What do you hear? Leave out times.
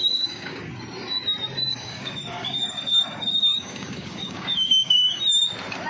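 Motorcycles and motorcycle sidecar tricycles passing one after another, engines running, with short high-pitched squeals over them.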